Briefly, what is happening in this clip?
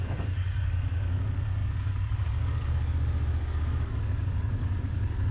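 BMW F750GS parallel-twin motorcycle engine running at low speed, with wind buffeting the microphone.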